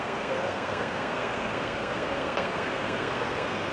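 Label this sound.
flowing water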